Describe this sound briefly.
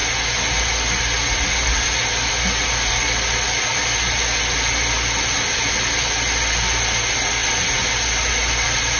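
Water tap running steadily into a sink, an even rushing hiss, with a few faint knocks.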